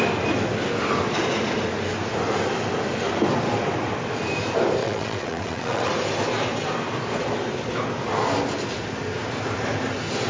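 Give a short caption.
Double-stack intermodal freight cars rolling slowly past close by: a steady rumble of steel wheels on rail, with repeated clicks as the wheels pass over rail joints.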